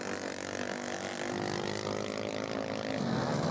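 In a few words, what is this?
motorcycle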